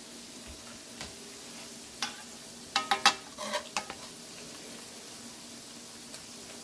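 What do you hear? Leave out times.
Fish balls and kikiam frying in oil in a metal wok with a steady faint sizzle.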